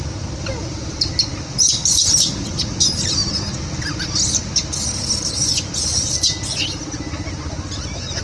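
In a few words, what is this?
monkey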